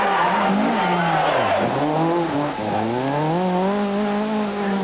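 Renault Clio Maxi Kit Car's four-cylinder rally engine at full race pace: the revs drop sharply twice as it slows for a bend, then climb and hold high as it accelerates out of the corner.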